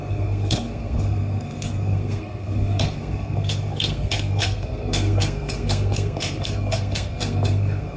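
Small knife scraping and clicking as it peels the skin off bitter kola nuts (Garcinia kola) on a wooden cutting board, in faint, irregular ticks, with a low steady hum underneath.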